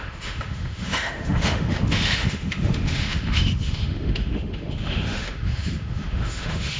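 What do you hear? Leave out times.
Steel hog-trap panels and a gate rod rattling and clanking as they are handled.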